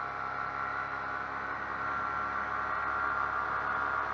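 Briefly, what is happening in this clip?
Paramotor engine and propeller running steadily in flight, a loud droning hum.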